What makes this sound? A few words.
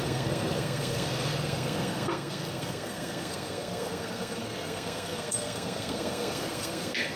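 kitchen utensils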